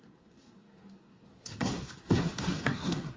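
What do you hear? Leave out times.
A person falling to the floor.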